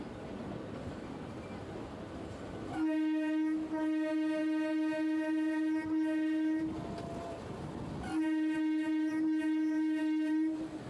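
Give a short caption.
Indian Railways EMU local trains running side by side, wheels rumbling and clattering over the rails.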